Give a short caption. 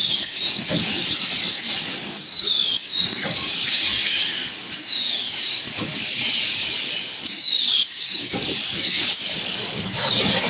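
Chicken nugget forming and coating line running.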